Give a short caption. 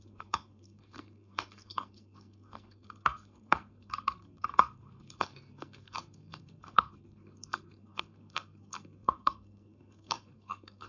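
Pieces of white chalk with a wet brown coating being bitten and chewed close to the microphone.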